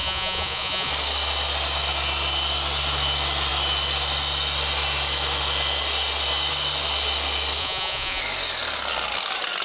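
Rupes dual-action machine polisher running steadily on car paintwork. About eight seconds in it is switched off, and the motor winds down with a falling pitch.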